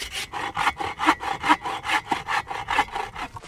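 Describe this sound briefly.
Hand saw cutting dead branches into firewood.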